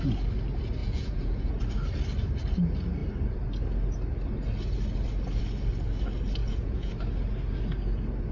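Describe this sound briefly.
Steady low rumble in a car cabin, with faint small clicks of people chewing.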